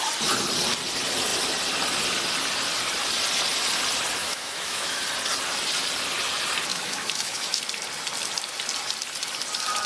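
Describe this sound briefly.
Water from a hose spraying and splashing into a metal tray of fish.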